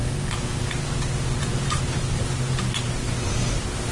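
A few faint, irregular light metallic clicks as a T-handle hex key and a small steel end-mill holder are handled, over a low steady hum.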